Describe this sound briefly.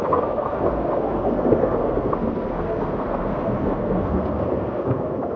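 Underwater ambience on a shallow coral reef.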